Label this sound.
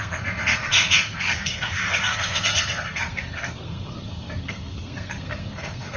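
dollarbird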